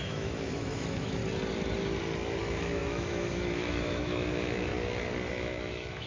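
Roadside traffic, with a motor vehicle engine running close by in a steady hum that eases off near the end.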